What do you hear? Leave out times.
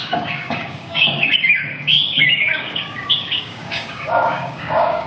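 Caged red-whiskered bulbuls singing, with a run of short, bright chirping phrases one after another.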